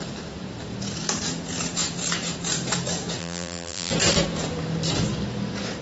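Scissors cutting through folded paper: a few faint snips, then two louder snips close together about three and a half seconds in.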